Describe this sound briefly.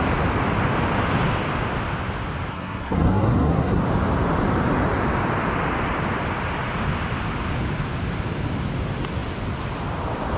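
Waves breaking on a beach, the surf swelling and falling back, with wind rumbling on the microphone.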